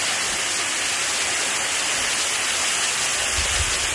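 Waterfall splashing close by: a steady, unbroken rush of falling water.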